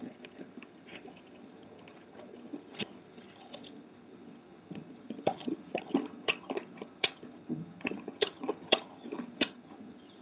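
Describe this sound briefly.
Close mouth sounds of a person biting and chewing crunchy fried chicken lollipop: sharp crunches and wet chewing in irregular clusters.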